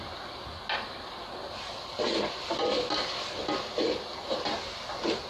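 A slotted spatula stirring and scraping spiced masala gravy in a metal pot: one knock about half a second in, then irregular scrapes from about one and a half seconds in.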